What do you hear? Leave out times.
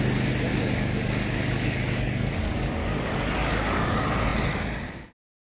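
A fire engine's engine running steadily at the roadside, a constant low hum under a wash of hiss, with faint voices in the background.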